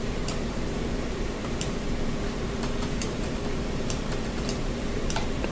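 Computer mouse clicking faintly, single clicks about a second or so apart, over a low steady background hum.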